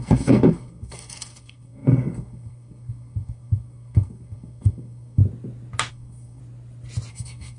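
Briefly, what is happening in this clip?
Hands working on a loudspeaker cone with small tools: scratching and scraping, with irregular sharp clicks and light knocks.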